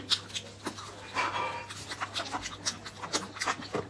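Close-miked eating sounds: irregular wet clicks, smacks and chewing from the mouth, with a brief pitched tone about one and a half seconds in.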